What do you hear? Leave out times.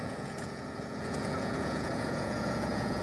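Komatsu D65EX bulldozer's diesel engine running steadily as its tracks roll over and crush packed boxes of red caviar, with scattered sharp cracks of packaging breaking.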